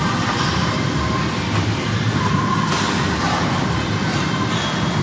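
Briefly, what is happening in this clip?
Steady rumbling whir of gym machinery.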